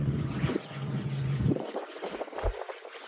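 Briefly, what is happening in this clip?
Light propeller aircraft flying overhead.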